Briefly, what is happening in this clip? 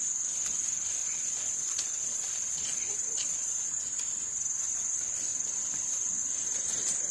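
A chorus of insects making one steady, high-pitched, unbroken drone, with a few faint knocks now and then.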